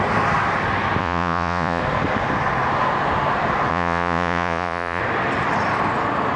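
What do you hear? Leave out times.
Steady road traffic noise, cars and trucks passing continuously as an even wash of tyre and engine sound.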